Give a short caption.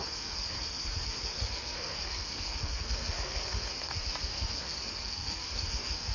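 Crickets chirring in a steady, high-pitched drone, with a low rumble underneath.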